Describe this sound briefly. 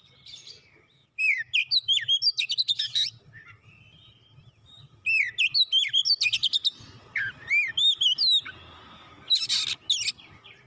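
Oriental magpie-robin singing.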